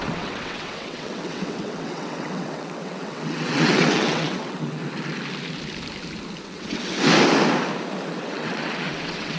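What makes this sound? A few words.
waves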